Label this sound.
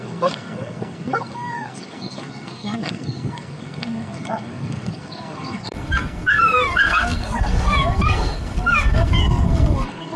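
dog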